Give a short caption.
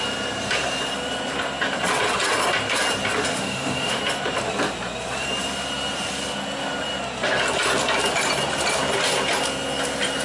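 Hitachi EX120 hydraulic excavator working: its diesel engine running steadily under a high hydraulic whine that rises and falls as the boom and bucket move, with frequent clanks and knocks from the bucket digging mud.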